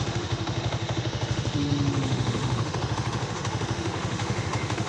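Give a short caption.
Small single-cylinder Honda motorcycle engine running steadily at road speed, with wind rushing over the microphone.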